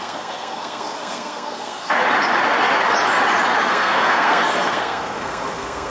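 Outdoor ambience: a steady rushing noise that comes in abruptly about two seconds in and fades away near the end, with a few faint high bird chirps over it.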